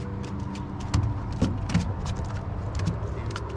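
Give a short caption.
A boat motor running steadily at low speed, with scattered knocks and clicks from a landed smallmouth bass and gear being handled in the boat.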